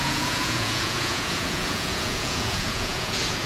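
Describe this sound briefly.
MP73 rubber-tyred Paris Métro train running.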